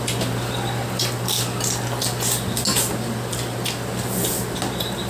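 Irregular small sharp clicks and crackles from eating a seafood boil: crab and shrimp shells being handled and eaten. A steady low hum runs underneath.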